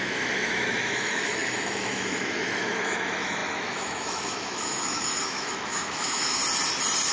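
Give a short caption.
Siemens Vectron electric locomotive hauling a passenger train, approaching and growing steadily louder.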